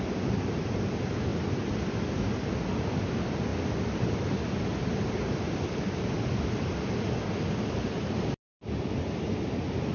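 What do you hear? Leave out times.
Steady rushing outdoor noise, strongest low down.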